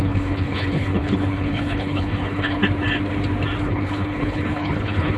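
Honda car's engine running steadily with road noise while driving, heard inside the cabin as a steady drone with one constant tone in it.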